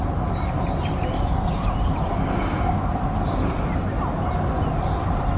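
Small birds chirping and twittering in short, scattered notes over a steady low rumble.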